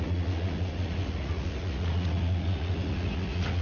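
Goods train of loaded open wagons running through the station: a steady low hum with a rumble over it, and a couple of faint clicks near the end.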